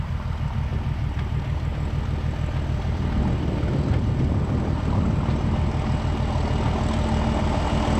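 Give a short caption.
NZR DE class diesel-electric locomotive under power as it approaches and passes.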